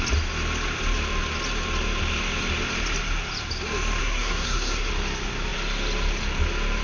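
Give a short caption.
Go-kart being driven hard around an indoor track, its engine note rising and falling over and over as the driver lifts off and accelerates through the corners.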